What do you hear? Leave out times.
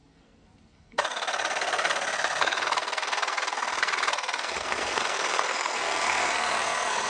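Ryobi cordless reciprocating saw cutting through a plastic crate, in several runs.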